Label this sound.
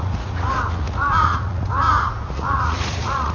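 crow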